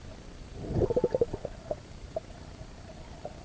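Muffled underwater gurgling picked up by a submerged camera, with a short run of bubbling pulses about half a second in and a few faint ticks after.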